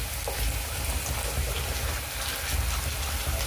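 A ground paste frying in hot oil in an aluminium kadai: a steady sizzle with scattered crackles and pops.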